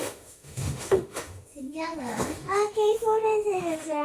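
A young child's voice making wordless, high-pitched sounds, one of them long and drawn out near the end, with a sharp tap about a second in.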